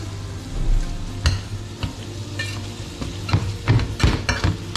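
Metal spatula and spoon scraping and clinking against a stainless steel frying pan while fish fillets sizzle gently in butter over low heat. The knocks come more often and louder in the second half, with several sharp clinks close together.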